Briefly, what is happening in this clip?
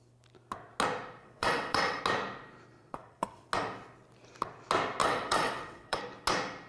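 A hammer striking the steel retaining tabs of a ball-and-trunnion U-joint cup, bending them over onto the drive shaft. Each sharp metallic hit rings briefly. A few light taps come first.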